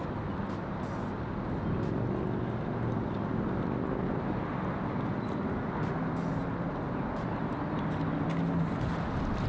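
Steady hum of distant road traffic rising from the town below, with faint engine tones drifting up and down in pitch.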